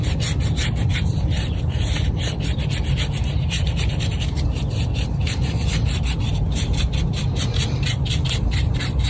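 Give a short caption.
Paintbrush scrubbing in quick, rhythmic scratchy strokes across rough concrete: dry-brushing a white contrast coat over a black base coat on a concrete statue to pick out its detail.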